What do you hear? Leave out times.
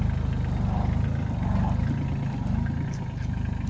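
Kubota A211N compact tractor's diesel engine running steadily as the tractor drives across a ploughed field.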